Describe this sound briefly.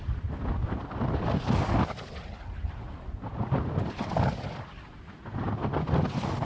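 A 100-inch Kinetic RC glider dynamic soaring.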